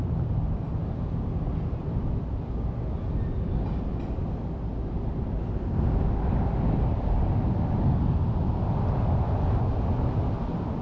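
Street traffic noise: a steady rumble of a motor vehicle, getting louder about halfway through as a heavy vehicle passes close by.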